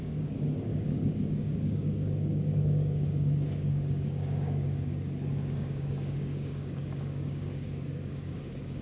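Racing quadcopter in flight: a low, steady hum with rumble that swells about two and a half seconds in and eases off toward the end.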